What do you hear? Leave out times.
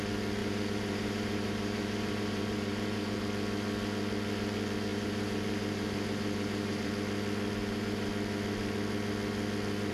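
Paramotor engine and propeller running at a steady throttle in flight: a constant drone whose pitch does not change.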